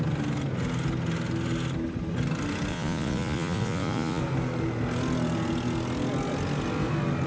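1987 Nissan pickup's engine revving hard under load, the revs rising and falling while its wheels spin in loose dirt on a steep climb.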